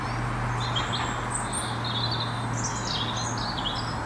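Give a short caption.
Small birds chirping on and off over a steady outdoor background hum.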